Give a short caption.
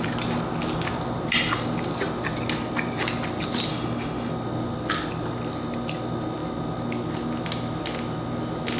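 Close-miked eating of a seafood boil: chewing and mouth sounds, with scattered short crackles and smacks as the seafood is picked apart by hand.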